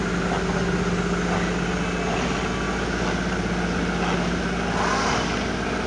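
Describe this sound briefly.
Toyota Fortuner's engine running steadily while the SUV rolls slowly and brakes, with a few light clicks.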